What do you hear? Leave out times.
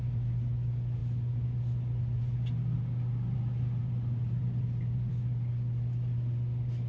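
Steady low mechanical hum, with a few faint knife taps on a cutting board as fish trimmings are sliced.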